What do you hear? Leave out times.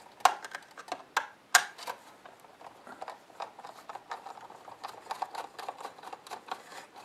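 Screwdriver turning screws out of the dehumidifier's plastic housing: rapid runs of small clicks and scraping, in two long stretches with a pause between them, and a few sharper ticks.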